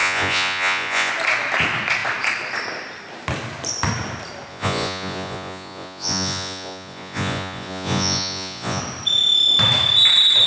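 A basketball is dribbled on a hardwood gym floor, with sharp bounces and short shoe squeaks from players running. About nine seconds in, a game buzzer sounds a steady high tone that holds to the end, signalling the end of the game.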